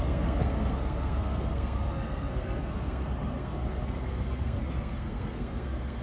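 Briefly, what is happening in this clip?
Class 43 HST power car's diesel engine running under power as the test train pulls away, a deep steady rumble that slowly fades as it recedes.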